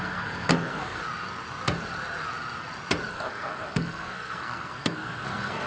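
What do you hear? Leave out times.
Handheld electric kebab slicer running against a vertical chicken shawarma rotisserie.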